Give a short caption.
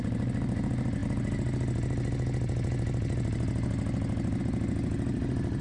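Ducati Hypermotard SP's L-twin engine idling steadily, just after being started.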